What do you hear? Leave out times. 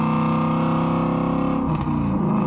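Ford Mustang Shelby GT350's 5.2-litre flat-plane-crank V8 running loud through a straight-piped exhaust with long-tube headers, heard close at the tailpipe while driving. The engine note rises and falls under throttle.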